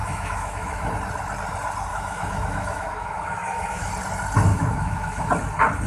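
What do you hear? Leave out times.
Crawler bulldozer's diesel engine running with a steady low rumble.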